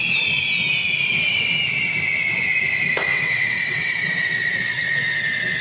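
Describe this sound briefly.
Several whistling carretilla fireworks burning together on the devils' forks: a loud shrill whistle that slides steadily down in pitch as the charges burn, over a low rumble.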